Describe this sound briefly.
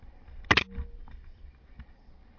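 Mountain bike riding over a dirt singletrack, picked up by a bike-mounted GoPro Hero2: a steady low rumble with small rattles and clicks from the bike. There are two sharp knocks.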